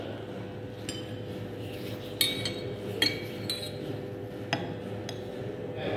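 Glass stirring rod clinking against a glass conical flask as drops of the titration mixture are taken out for the external-indicator spot test: about half a dozen light clinks, a few of them ringing briefly.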